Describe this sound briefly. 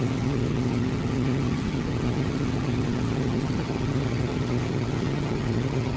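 Aerobatic plane's piston engine running steadily, heard from inside the cockpit over a dense rushing hiss.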